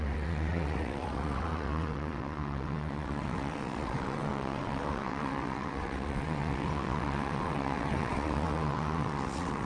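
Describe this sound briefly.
Street traffic.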